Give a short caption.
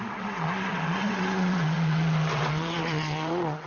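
Peugeot 206 rally car at high revs through a bend, its tyres sliding and scrabbling on loose gravel. The engine note builds.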